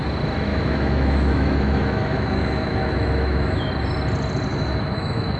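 Steady low rumble of distant machinery, running evenly with a thin high whine above it.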